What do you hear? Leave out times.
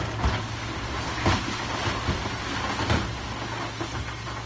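Heavy earthmoving machine's diesel engine running steadily under a dense crackling and clatter.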